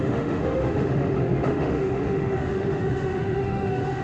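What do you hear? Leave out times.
New York City subway 4 express train running at speed through the tunnel: a loud, steady rumble and clatter of wheels on rails.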